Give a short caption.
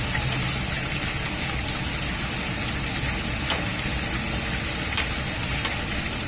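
Steady rain falling on tree leaves and leaf-covered ground, with single louder drops ticking here and there.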